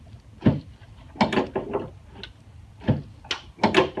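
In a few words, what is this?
drop table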